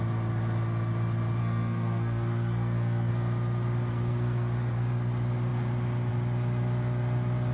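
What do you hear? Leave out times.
Bajaj RE 205 three-wheeler's engine running hard under full throttle, heard from inside the cab as the rickshaw accelerates toward its top speed. It is a loud, steady drone whose pitch rises slowly as the speed climbs from about 55 to 80 km/h.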